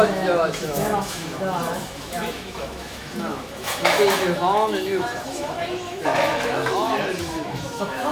Gent, België - In the pastry shop
Aux Merveilleux de Fred (name in french), Mageleinstraat. An establishment where pastries and coffee are sold : it’s delicious and friendly. Terrible and adorable grandmothers !
Gent, Belgium